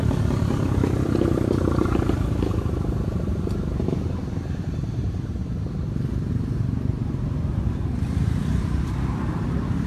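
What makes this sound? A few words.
vehicle engine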